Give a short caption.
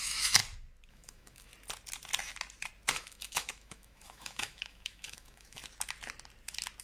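Foil booster-pack wrapper being torn open.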